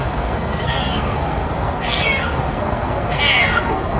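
A Siamese cat meowing three times, about a second apart: short, high calls, the last one loudest and trailing downward in pitch.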